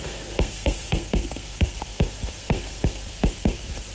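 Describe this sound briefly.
Stylus tapping and clicking on a tablet's glass screen while handwriting.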